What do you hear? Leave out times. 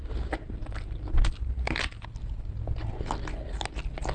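Close-up eating sounds: wet chewing with sharp crunches and bites as rice, fried chicken and raw young eggplant are eaten by hand.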